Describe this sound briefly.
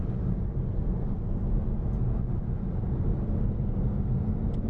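Steady drone of a car driving at motorway speed, heard from inside the cabin: low road rumble with a humming engine note.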